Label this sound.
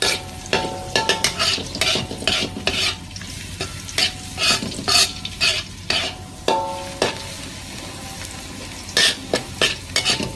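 wok stirring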